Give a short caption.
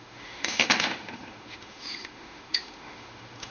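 Metal parts of a Reznor waste oil burner nozzle line assembly clattering and scraping as they are worked loose from a bench vise.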